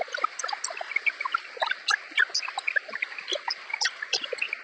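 Applause from a small audience tailing off into scattered, irregular hand claps.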